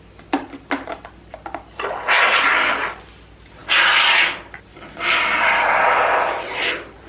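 Can of expanding spray foam hissing in four spurts as foam is sprayed into the cracks of a tyre, after a couple of light clicks of handling.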